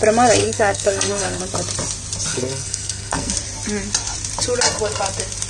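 Metal spoon and spatula stirring and scraping rice in a nonstick wok while it fries with a light sizzle, with a few sharp clicks of the utensil against the pan in the second half.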